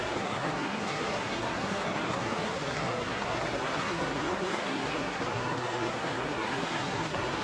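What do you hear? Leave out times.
River water rushing in a steady, even stream, unchanging throughout.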